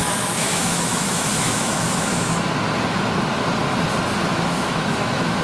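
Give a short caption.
Electric commuter train running, heard from inside the passenger car: a steady rumble and hum.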